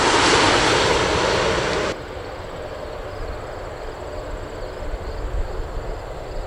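Twin-engine business jet landing: loud jet engine noise that cuts off abruptly about two seconds in, followed by a quieter, steady jet rumble with a thin high whine as the jet rolls along the runway.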